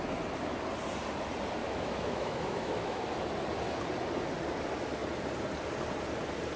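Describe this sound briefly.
Steady rushing hiss of a wide river current flowing past the bank, even throughout with no distinct events.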